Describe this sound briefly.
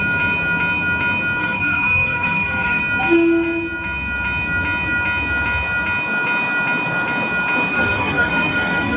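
KiwiRail DFB-class diesel locomotive running as it hauls a container freight train toward the camera.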